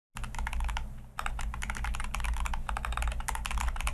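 Rapid typing on a computer keyboard: a dense run of quick keystroke clicks that starts after a brief moment of dead silence.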